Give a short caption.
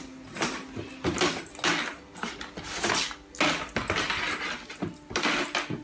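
Cloth wiping over a wooden desk and a printer top in short rubbing strokes, with knocks and clatter as objects are lifted and set back down.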